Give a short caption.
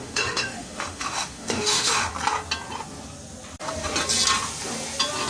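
Steel ladle stirring and scraping fried onions and ground spices around a metal pot in hot oil, clinking against the pot, with the oil sizzling.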